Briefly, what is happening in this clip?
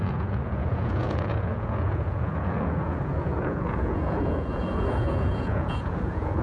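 F-16 fighter jet's single turbofan engine heard from the ground as the jet flies a display, a loud, steady rumble.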